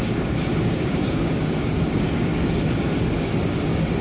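Tugboat's diesel engines running with a steady low drone as the boat passes close by, mixed with the wash of water along the hull.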